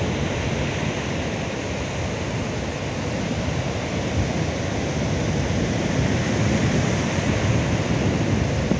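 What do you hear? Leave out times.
Small surf washing onto a beach.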